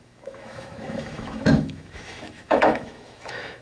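Two short knocks about a second apart, then a fainter one, from hands working the controls of a round column drill-mill fitted with a quill wheel.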